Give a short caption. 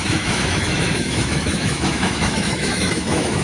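Open-top gondola wagons of a freight train rolling past at speed close by: a loud, steady noise of wheels running on the rails.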